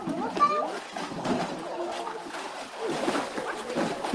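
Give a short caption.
Water splashing and sloshing as a polar bear plays with a plastic jerry can and wades through its pool, with onlookers' voices, children among them, chattering throughout.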